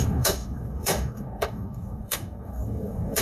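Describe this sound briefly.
About seven sharp, irregularly spaced clicks and taps of a hand tool and small parts being worked against metal as a component is fitted in a wiring compartment.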